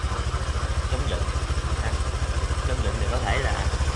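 Honda Vario 125 scooter's single-cylinder four-stroke engine idling steadily, an even low rumble.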